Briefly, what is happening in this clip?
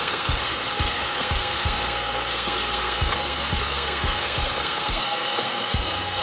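KitchenAid Artisan stand mixer running steadily with a constant whine, its beater creaming butter, cream cheese and sugar in a steel bowl.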